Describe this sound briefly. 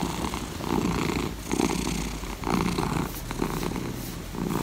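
Long-haired tabby cat purring contentedly while its head is stroked.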